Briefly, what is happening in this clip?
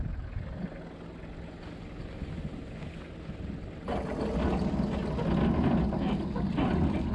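Mercedes Sprinter 4x4 van driving slowly off-road over grass and a dirt track.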